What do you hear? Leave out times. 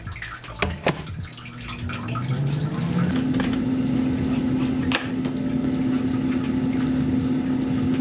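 Clatter of a tray and oven door.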